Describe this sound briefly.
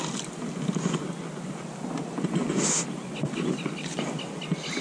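Fishing spinning reel being wound in while a hooked fish is brought to a jetty, with scattered clicks and knocks of handling the rod and gear.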